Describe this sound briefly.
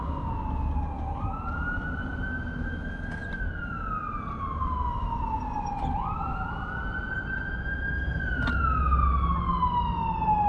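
Emergency vehicle siren wailing.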